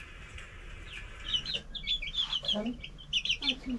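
A hen and young chickens cheeping, with short, high chirps in quick runs starting about one and a half seconds in, and a few low clucks.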